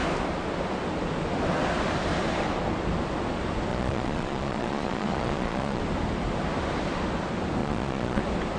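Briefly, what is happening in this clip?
Steady rushing of creek water over a shallow riffle, mixed with wind rumbling on the microphone.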